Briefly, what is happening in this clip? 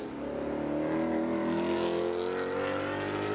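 Prototype Ford Mustang Shelby GT350's 5.2-litre flat-plane-crank V8 revving hard as the car accelerates past. Its pitch climbs in repeated pulls, each falling away at a gear change, several times over.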